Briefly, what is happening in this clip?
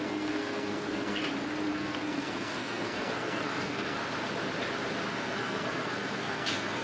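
Tractor engine running while a rear-mounted yard scraper drags along a concrete shed floor, with metal rattling and clinking from the scraper.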